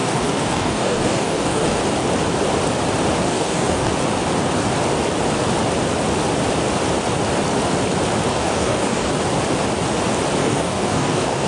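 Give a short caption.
Flowing stream water rushing steadily, an even hiss with no breaks or change in level.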